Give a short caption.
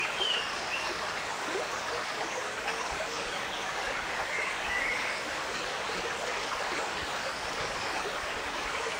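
Outdoor nature ambience: a steady, even rushing noise with a few brief, faint bird chirps scattered through it.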